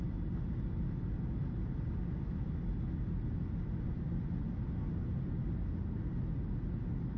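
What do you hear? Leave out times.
Steady cabin noise of a Boeing 757-300 airliner on low final approach, heard from a window seat: a constant low rumble of engines and airflow with a faint steady tone above it.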